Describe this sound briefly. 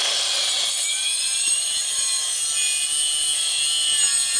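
Electric angle grinder with a toothed saw disc starting up and cutting into the skull of a beef head.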